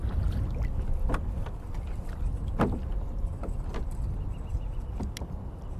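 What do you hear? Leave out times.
Steady low rumble of wind and water around a fishing kayak, with a few sharp knocks and clicks scattered through it.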